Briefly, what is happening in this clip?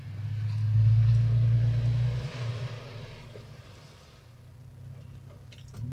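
A car drives past outside.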